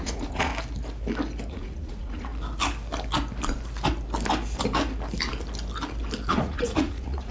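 Close-up crunching and chewing as a person bites into crispy-skinned gochu basasak fried chicken, a dense run of sharp crackles. Near the end a voice sings two held notes.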